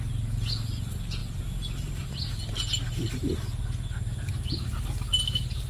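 Beagles play-wrestling on grass, with a few faint short yips and squeaks scattered through and a brief low growl-like sound midway, over a low steady rumble.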